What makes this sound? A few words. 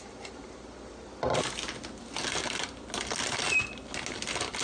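plastic bag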